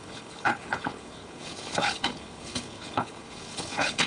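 Chef's knife cutting cherry tomatoes on a wooden cutting board. The blade strikes the board in about ten sharp, irregular knocks.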